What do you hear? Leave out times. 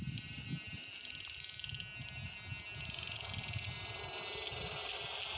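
Male cicada's mating call, made with its vibrating timbals: a loud, high-pitched metallic buzz with a rapid pulsing rattle.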